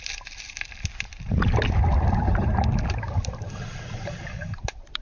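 A scuba diver's exhaled breath bubbling out of the regulator, heard underwater: a loud gurgling rush of bubbles that starts about one and a half seconds in and lasts about three seconds. A few sharp clicks come near the end.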